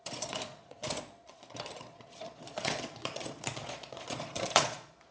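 Irregular rustling and clicking from hands working over a Japanese black pine bonsai, handling its needled branches and wire while they are arranged and wired flat. The sounds come in uneven clusters of short clicks and stop just before the end.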